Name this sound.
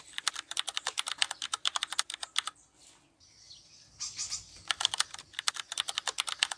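typing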